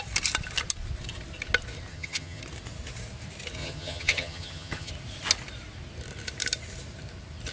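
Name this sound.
hatchet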